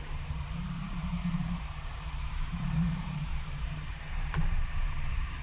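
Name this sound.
mouse click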